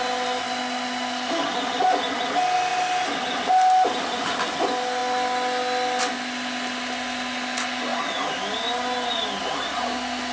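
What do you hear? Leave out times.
FDM 3D printer at work: its stepper motors whine in steady tones that jump to a new pitch with each move.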